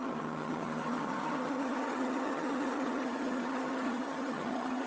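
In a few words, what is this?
blender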